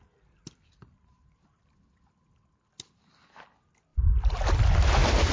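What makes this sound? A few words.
water splashing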